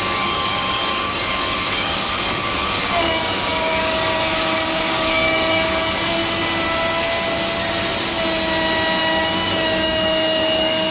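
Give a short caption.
Router spindle on a Panasonic six-axis robot arm running steadily as it trims plastic.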